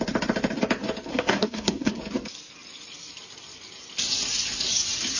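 A narrow bristle brush scrubbing in and out of a soapy stainless steel sink's overflow hole in quick wet strokes for about two and a half seconds. After a short quiet pause, water runs with a steady hiss for about a second before cutting off.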